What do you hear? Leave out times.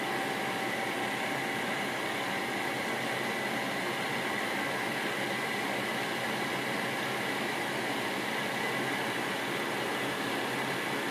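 8mm film projector running: a steady mechanical whir with a faint, constant high whine.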